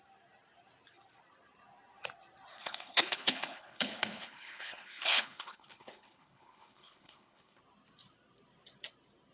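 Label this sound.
duct tape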